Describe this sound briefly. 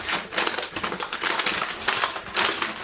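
Brown kraft paper crinkling and rustling in a dense, irregular run of crackles as it is pulled open and unwrapped from around a glass jar.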